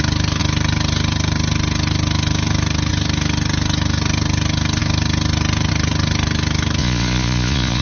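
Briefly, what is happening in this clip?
Motorboat engine running steadily at speed under the load of a tow, heard close from on board, with a steady rushing hiss over it.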